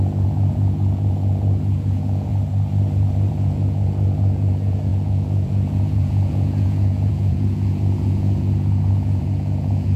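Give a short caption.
A boat's engine running steadily while under way, a deep, even drone heard from on board.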